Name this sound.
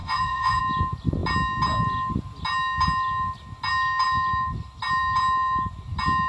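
crossing bell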